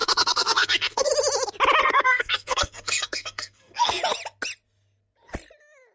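A person laughing loudly in rapid bursts, breaking into scattered short bursts and stopping about four and a half seconds in. A click and a short falling chirp follow near the end.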